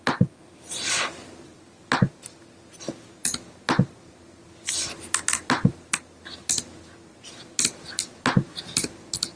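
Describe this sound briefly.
Computer mouse clicking: many faint, sharp single clicks scattered irregularly, some in quick pairs, as on-screen items are selected and deleted.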